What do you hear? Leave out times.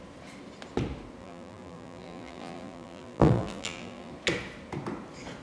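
Handling noises from an 1833 wooden plow plane being worked on by hand: scattered knocks, clicks and rubs of its wooden body, arms and metal parts.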